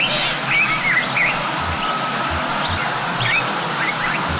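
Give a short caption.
Birds calling at a waterhole: many short, high chirps and twitters, some rising and some falling, scattered over a steady outdoor hiss.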